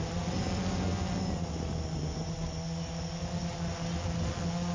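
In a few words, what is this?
quadcopter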